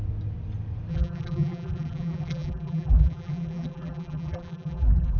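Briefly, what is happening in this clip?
Wind gusting over the microphone, a low buffeting rumble that swells and eases, with scattered light, high tinkles over it.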